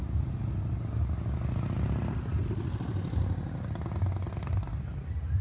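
Motorcycle engines running with a loud, steady low pulsing exhaust note.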